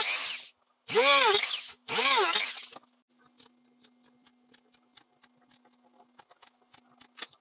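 Handheld rotary tool with a small drill bit run in three short bursts, each spinning up and winding back down, drilling tuner-screw pilot holes into a wooden guitar headstock. Faint clicks and taps of handling follow, with one sharper click near the end.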